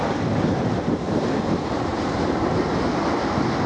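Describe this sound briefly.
Boeing 747-400 freighter's four jet engines during landing.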